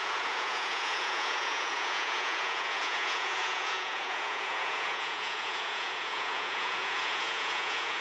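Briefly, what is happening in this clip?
A loud, steady rushing noise with no clear pitch or rhythm, cutting in abruptly and holding even throughout.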